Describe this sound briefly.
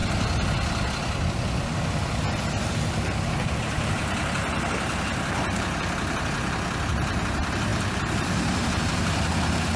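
Chevrolet 3500 truck's 5.7-litre gasoline V8 idling steadily, with irregular bursts of low rumble at times.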